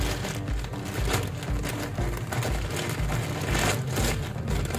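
Plastic courier mailer bag being handled and opened by hand, crinkling and rustling in irregular crackles.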